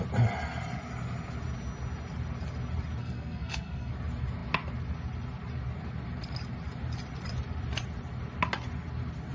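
Scattered light clicks and taps, about five sharp ones, as small wooden wheel clamps on threaded rods are handled and screwed down onto a wooden instrument body, over a steady low hum.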